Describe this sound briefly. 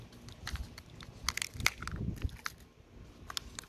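A Kinder Surprise egg being opened and its plastic capsule and toy parts handled: scattered crunches and clicks.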